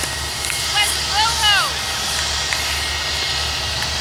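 Airbus A321 jet engines running at a distance, a steady low rumble with a faint hiss over it, while a high-pitched voice calls out briefly about a second in.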